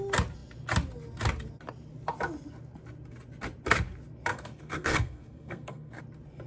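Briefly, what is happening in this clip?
Chef's knife chopping pecans and a toffee bar on a cutting board: irregular sharp knocks of the blade on the board.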